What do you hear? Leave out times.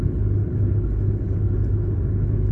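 Ferry's engines droning steadily with a deep hum, over the rush of water past the hull and brief hisses of spray or wind.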